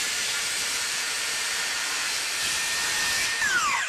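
DeWalt 60V Max FlexVolt 7-1/4-inch brushless cordless circular saw (DCS578) running at full speed through a 2x8 pine board, a steady high whine over the noise of the cut. Near the end the trigger is released and the electric brake pulls the blade down in a quick falling whine that stops in about half a second.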